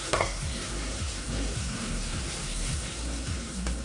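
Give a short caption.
Dal sizzling in a hot kadhai over the fried masala as it is stirred with a spatula, a steady frying hiss.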